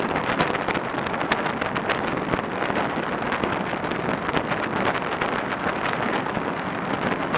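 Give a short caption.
Steady wind noise on the microphone of a camera on a moving bicycle.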